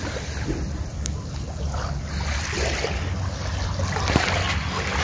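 Calm sea lapping gently at a sandy shore, over a steady low rumble. A few sharp clicks come near the end.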